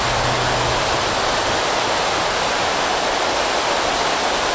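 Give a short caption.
River water pouring over a low mill dam and churning below it.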